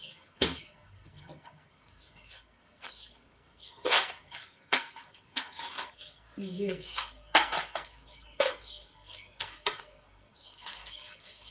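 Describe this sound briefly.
Kitchen handling sounds.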